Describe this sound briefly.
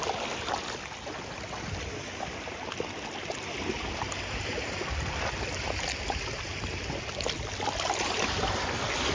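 Sea waves washing along the shore with wind rumbling on the microphone.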